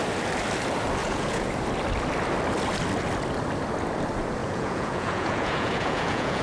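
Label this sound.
ocean surf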